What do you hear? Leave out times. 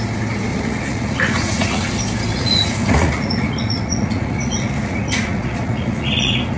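Caged canaries chirping.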